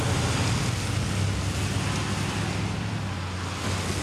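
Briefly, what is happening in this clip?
Street traffic: a truck's engine running with road noise, a steady low rumble under a wash of traffic hiss.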